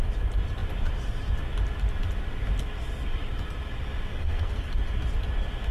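Typing on a computer keyboard: a loose run of key clicks with short pauses between words, over a low steady hum.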